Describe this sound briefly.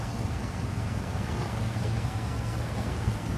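Steady rush of fast-flowing floodwater, with a constant low hum underneath.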